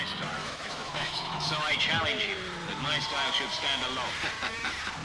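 Hardtek mix in a passage of sampled sounds: wavering, swooping pitch glides layered with a voice-like sample.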